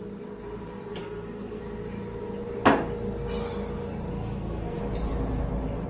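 A single sharp knock about two and a half seconds in, over a low, steady droning ambient score.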